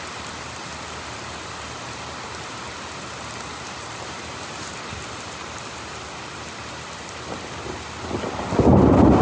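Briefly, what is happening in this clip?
Steady heavy rain.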